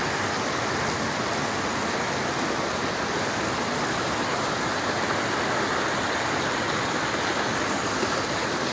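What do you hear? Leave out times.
A shallow creek rushing over and between rocks: a steady, unbroken sound of running water.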